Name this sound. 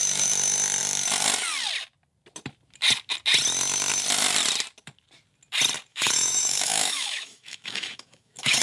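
jackhammer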